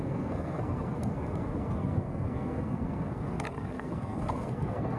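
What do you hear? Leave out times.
Wind buffeting the microphone and mountain-bike tyres rolling over loose gravel at speed, a steady rumbling noise.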